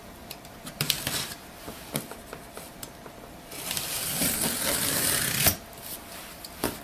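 A box cutter slitting the packing tape on a cardboard carton: a few light taps and scrapes, then one long cutting scrape along the tape of about two seconds a little past halfway, followed by a couple of clicks.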